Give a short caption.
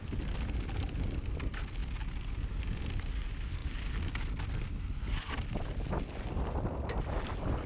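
Wind buffeting the microphone over the rumble of a mountain bike's tyres rolling fast along a dry, rocky dirt trail, with frequent short clicks and rattles from the bike over the bumps and stones.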